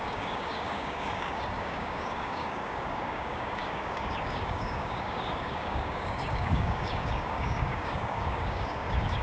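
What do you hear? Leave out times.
Hushed outdoor ambience of a minute's silence at a football ground.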